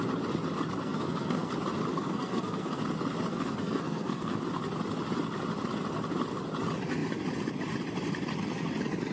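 B-25 Mitchell bomber's two Wright R-2600 Cyclone radial engines running steadily at idle, a constant deep rumble.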